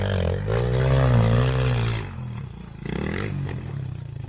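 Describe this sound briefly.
Dirt bike engine revving up and down hard under load on a steep, soft sand hill climb.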